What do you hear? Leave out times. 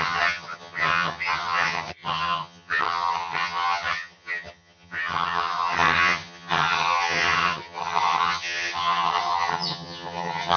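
A flock of domestic waterfowl calling loudly, many short honking and quacking calls overlapping almost without pause.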